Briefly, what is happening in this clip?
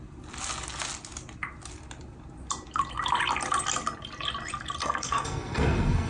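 Water poured into a ceramic teacup.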